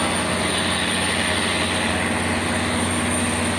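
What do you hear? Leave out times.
Boat engine running at full power.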